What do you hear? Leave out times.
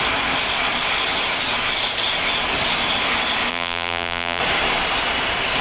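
Motor-driven wood lathe running steadily while a hand-held chisel cuts into a spinning wooden rolling-pin blank.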